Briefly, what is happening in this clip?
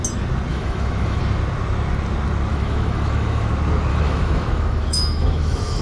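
A few light metal clinks of spanners at a motorcycle's rear wheel as its loose drive chain is tightened, over a steady low rumble.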